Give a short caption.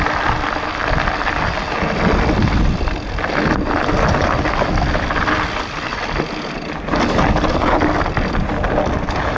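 Wind buffeting the microphone of a camera on a mountain bike descending a dirt singletrack, with the tyres rolling over the dirt and the bike rattling over bumps.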